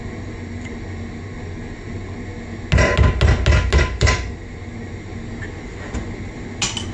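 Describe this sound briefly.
Sharp metallic tapping in quick runs of four to seven taps, repeated several times with pauses between, as a small brass part clamped in a steel bench vise is worked with a screwdriver held upright against it.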